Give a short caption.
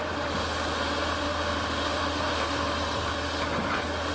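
Hydraulic excavator's diesel engine running steadily under digging load.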